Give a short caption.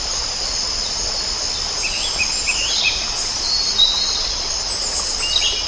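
Nature ambience of insects and birds. A steady high-pitched insect drone over a low hiss.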